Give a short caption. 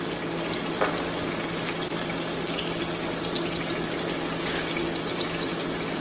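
Catfish pieces deep-frying in hot oil in a cast iron pot: a steady sizzle dotted with small crackles and pops.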